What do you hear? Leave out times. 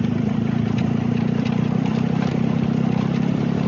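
JCB 3DX backhoe loader's diesel engine working under load as its front loader bucket pushes and levels loose earth.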